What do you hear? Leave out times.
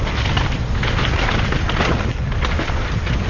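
Wind buffeting the microphone over the rolling noise of a mountain bike's tyres on a loose, rocky dirt trail at speed, with scattered knocks and clatter from the bike hitting rocks and roots.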